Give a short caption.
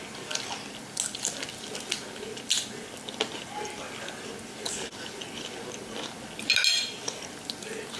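Close-up eating sounds: chewing on a piece of chicken, with scattered sharp clicks and clinks of a metal fork against the plate.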